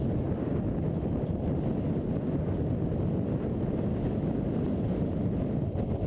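Loud, steady wind rushing over the microphone of a bicycle-mounted camera descending at speed, with no let-up.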